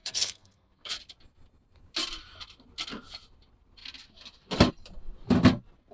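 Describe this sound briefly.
Irregular knocks and clatter of a grandfather clock being handled and laid down in a pickup truck bed.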